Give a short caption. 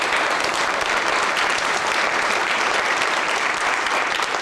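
Congregation applauding, many people clapping together.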